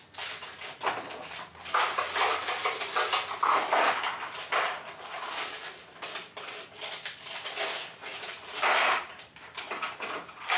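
M&M's candies rattling into the small plastic bins of a Milwaukee Packout low-profile compact organizer, with plastic bins clicking and clattering as they are handled. A louder burst of rattling comes about eight and a half seconds in.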